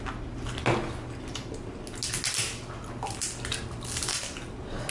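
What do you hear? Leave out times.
Boiled crawfish shells cracked and peeled apart by hand, close up: irregular sharp crackles and snaps that come in clusters, with quiet gaps between them.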